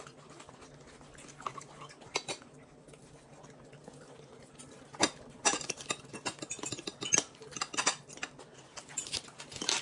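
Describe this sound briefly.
Cutlery and dishes clinking now and then: scattered sharp clicks over a low steady hum.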